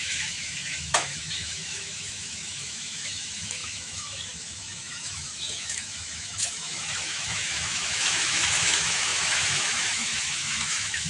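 Steady hiss with a low hum underneath and a few sharp clicks, the clearest about a second in; the hiss swells slightly after about eight seconds.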